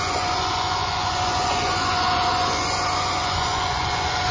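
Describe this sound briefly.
Handheld electric paint sprayer running steadily as it sprays paint, a continuous whirring motor noise with a steady whine through it that drops out briefly a couple of times.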